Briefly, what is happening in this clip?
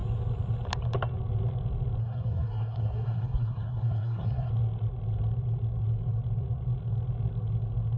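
Steady low rumble of a car on the move, with an unbroken drone of engine and road noise.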